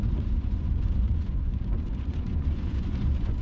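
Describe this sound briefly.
Rain falling on a moving car in steady rain, over the car's steady low rumble of tyres on the wet road.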